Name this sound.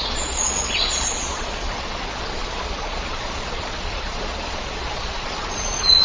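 birds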